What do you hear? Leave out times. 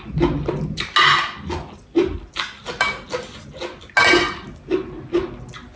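Close-up chewing of a mouthful of stir-fried pork and bok choy with rice.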